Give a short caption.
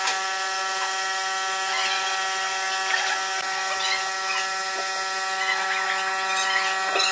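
A steady buzzing hum held on one pitch, with scattered light taps and scrapes as glue is brushed onto pine boards.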